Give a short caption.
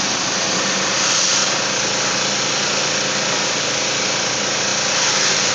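Steady background hiss.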